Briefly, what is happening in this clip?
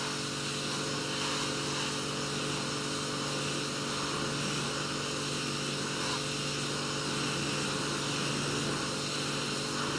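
Electric pressure washer running, a steady motor hum under the hiss of the water jet.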